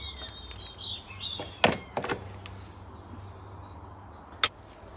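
Sharp knocks of pieces of a cracked, crumbling glazed ceramic plant pot being broken away and set down on concrete: two close together about two seconds in and one more near the end. Birds chirp during the first second or so.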